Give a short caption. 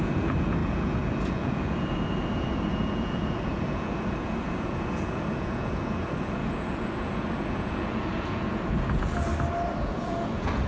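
Kawasaki R160B subway car with Alstom propulsion, heard from inside, running into a station and slowing. A dense steady rumble eases gradually, with a thin high whine that shifts pitch in steps.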